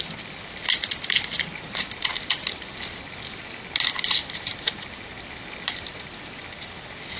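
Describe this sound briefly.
A raccoon's claws scratching and clicking on tree bark and a tube bird feeder as it climbs and hangs from it: faint, irregular scratches and ticks in small clusters.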